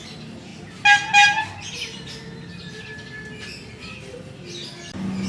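Two short horn toots in quick succession about half a second in, over birds chirping and a steady low street hum.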